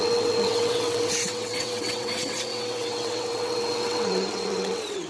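Upright vacuum cleaner motor running at full speed with a steady high whine. About four and a half seconds in it is switched off and spins down with a falling whine.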